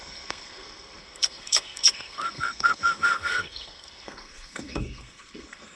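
Three sharp knocks in quick succession, then a rapid run of six short, clear bird notes, and a dull low thud near the end, with faint bird chirps in the background.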